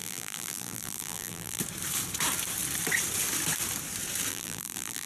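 A blade chopping into the fibrous top of a coconut palm whose crown has been killed by coconut weevil grubs. It makes a series of sharp chops, roughly one every half second to a second.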